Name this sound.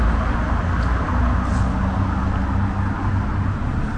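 rumble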